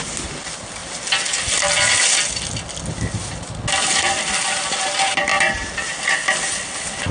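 Rusty steel combine harvester wheel rim being handled and dragged out of a scrap heap: metal scraping and clanking with a faint ring, amid crackling of dry twigs. A few sharp clicks come first, then two spells of louder scraping.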